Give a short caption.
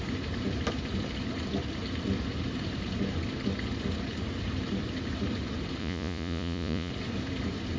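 Steady rain falling, an even hiss.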